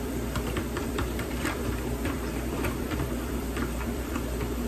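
A metal utensil tapping and scraping against a disposable aluminium foil pan as roasts are basted in beef broth, light irregular clicks a couple of times a second. Under it is the steady rush of a kitchen tap running.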